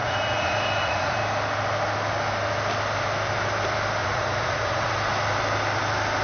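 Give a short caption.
Heavy engine running steadily.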